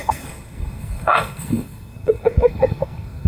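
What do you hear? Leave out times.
Small puppy yapping in short high-pitched barks.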